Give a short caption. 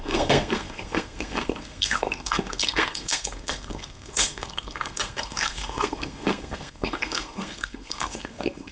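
A person crunching and chewing a crisp black tortilla chip (the One Chip Challenge chip), in many irregular sharp crunches.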